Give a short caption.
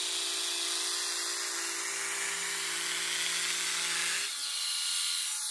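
Braun Silk-épil 9 Flex epilator running steadily as its tweezer head is moved over the skin of a leg, plucking out hairs.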